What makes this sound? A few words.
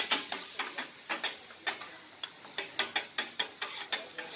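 spatula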